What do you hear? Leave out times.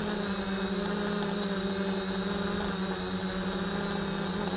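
Motor and propeller of the camera-carrying model aircraft, heard from on board.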